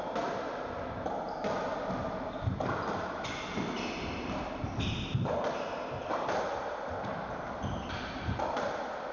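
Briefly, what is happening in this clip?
Racketball rally on a squash court: repeated sharp smacks of the ball off the rackets, the walls and the wooden floor at an irregular pace, echoing in the enclosed court.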